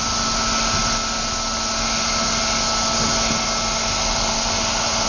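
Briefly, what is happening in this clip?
Steady hiss of flowing gas, with a faint steady hum beneath it.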